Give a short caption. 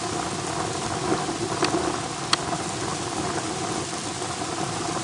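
Steady, rumbling rush of wind on the microphone at an open beach.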